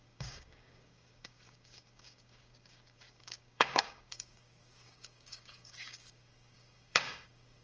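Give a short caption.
Sharp clicks and small handling rattles of a metal retractable pen being taken apart by hand.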